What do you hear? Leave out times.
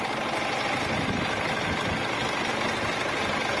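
Scania R 450's 13-litre straight-six diesel engine idling steadily, heard close up in the engine compartment.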